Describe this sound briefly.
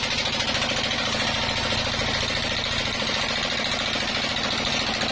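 Vertical band saw running and ripping a log lengthwise, a loud, steady, unbroken machine noise with a constant hum under it.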